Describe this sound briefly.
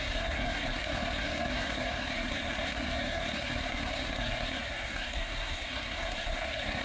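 Yamaha dirt bike engine running as the bike rides along a dirt road, with a rough rush of wind on the microphone.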